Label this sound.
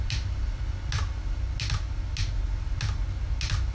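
computer clicks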